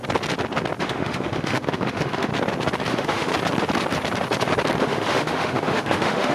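Wind buffeting the microphone on a rigid-hull inflatable boat under way, over the constant rush of its engine and the water beneath the hull.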